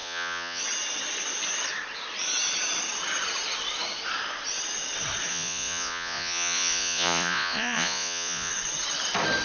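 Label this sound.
RC car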